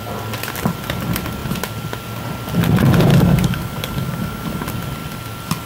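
Office chair base turned by hand, a short low rumble of the swivel and casters about three seconds in, with faint scattered clicks on either side over quiet room tone.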